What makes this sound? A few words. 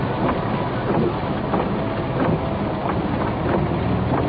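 car interior ticking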